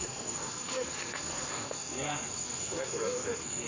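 Steady high-pitched insect chorus, with a few sharp clicks in the first two seconds and faint voices in the background.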